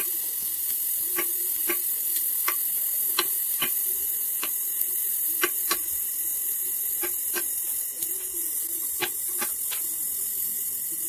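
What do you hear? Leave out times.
Gas welding torch flame hissing steadily on an aluminum engine casing as a filler rod is melted in.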